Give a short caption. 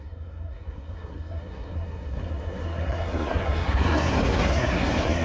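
Three trains passing in turn, with abrupt cuts between them.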